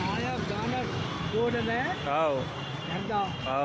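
People talking, with a steady low hum of street traffic beneath.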